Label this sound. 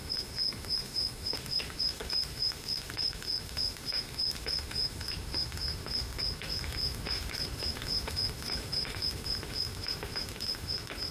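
cricket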